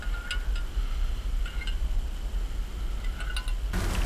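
Low, steady rumble on a body-worn camera's microphone, the sound of wind and movement outdoors, with a few faint clicks and brief faint chirps about half a second in, near two seconds and near the end.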